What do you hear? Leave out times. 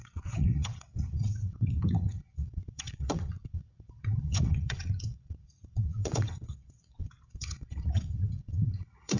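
Wet fishing net hauled by hand over the gunwale of a wooden boat: the mesh rustling and dripping water, with irregular low thuds and sharp knocks against the hull.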